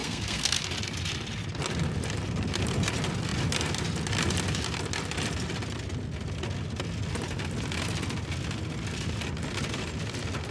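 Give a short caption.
Bus interior while driving: a steady engine and road rumble with dense rattling of the windows and body panels.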